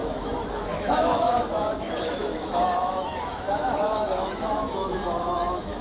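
Chatter of football fans in the stands, with several voices talking over one another.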